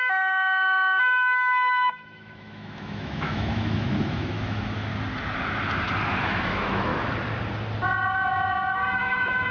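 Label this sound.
helicopter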